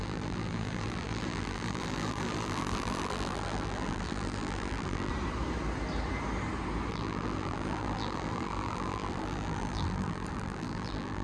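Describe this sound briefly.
City street traffic.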